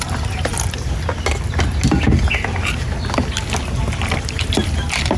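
A metal spoon stirs a wet salad of sliced shallots, herbs and chopped peanuts in a plastic bowl, with liquid sloshing and the spoon clicking and knocking against the bowl. The loudest knock comes about two seconds in. A steady low rumble runs underneath.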